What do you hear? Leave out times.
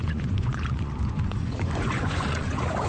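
Water splashing and trickling around an inflatable kayak as a bass is released and the paddle is handled.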